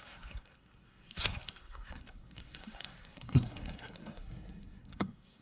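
Handling noise from a fishing rod and reel and a small boat: scattered clicks and knocks, the loudest a low thump about three seconds in.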